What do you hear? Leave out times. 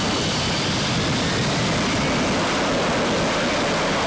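AV-8B Harrier II jet engine.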